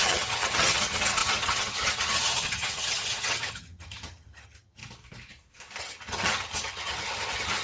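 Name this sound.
paper and plastic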